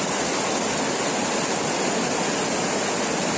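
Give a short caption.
Fast, shallow mountain river rushing over rocks in white-water rapids, a loud, steady sound of water.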